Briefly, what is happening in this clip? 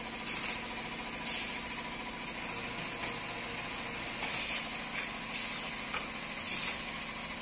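Automatic dignity sheet (disposable medical underpad) machine running.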